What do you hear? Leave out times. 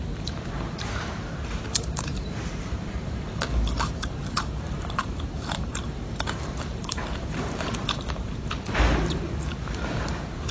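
Close-miked chewing and crunching of fried catfish eaten by hand.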